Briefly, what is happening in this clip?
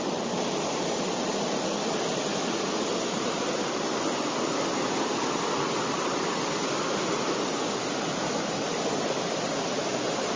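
Steady rush of a rocky mountain stream, water pouring over rocks in an even, unbroken wash of noise.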